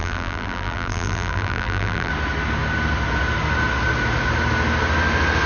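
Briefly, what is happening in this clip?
Train approaching and passing.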